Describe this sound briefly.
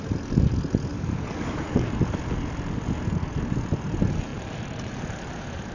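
Irregular, gusty low rumble of wind buffeting a phone microphone during a bicycle ride, mixed with road noise from the moving bike.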